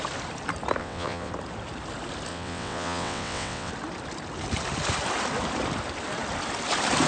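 River water lapping and splashing against shoreline rocks, with a louder wash of water near the end.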